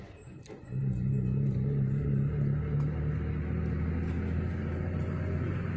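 A motor engine running with a steady low hum, which drops away briefly and picks up again about a second in.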